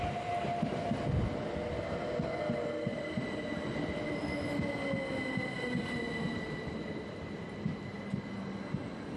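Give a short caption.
Southern Class 377 Electrostar electric multiple unit running in along the platform and slowing. Its motor whine falls in pitch.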